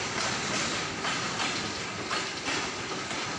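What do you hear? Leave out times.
Wagons of a maintenance train, hopper wagons and flat wagons, rolling past close by on a steady rumble.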